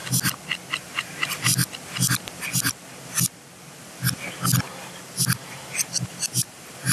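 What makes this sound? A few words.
computer mouse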